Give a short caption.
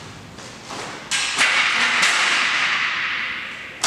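Aluminium roller-shutter curtain being lifted and carried.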